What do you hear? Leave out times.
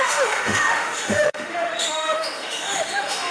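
A basketball bouncing on a hardwood gym floor, with sneakers squeaking and spectators' voices echoing in a large gym.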